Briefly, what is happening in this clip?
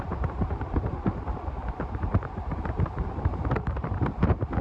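Wind buffeting the microphone: a loud, steady rumbling rush that flutters constantly, with no pauses.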